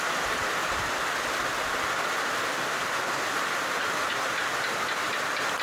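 Steady hiss-like outdoor background noise. About two thirds of the way in, a quick run of short, high ticks joins it, several a second.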